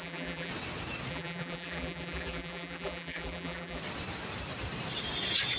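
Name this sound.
whine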